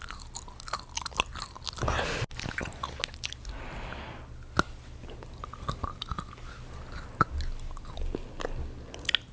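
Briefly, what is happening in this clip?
Chocolate being bitten and chewed close to a microphone, with many short sharp clicks and snaps from the mouth and teeth.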